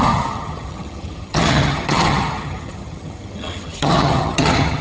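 Basketball bouncing on a hardwood gym floor: about five separate bounces, loosely in pairs, each ringing out in the echo of the large gym.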